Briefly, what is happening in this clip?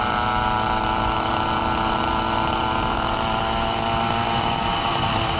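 Small single-cylinder engine of a motorized bike running under way, its pitch rising and falling several times as the rider works the throttle, over a constant low rumble of wind and road noise on a helmet-mounted camera.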